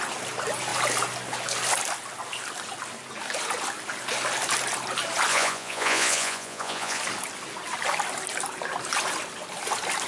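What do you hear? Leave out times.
Someone wading through shallow floodwater.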